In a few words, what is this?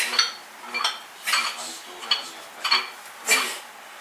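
barbell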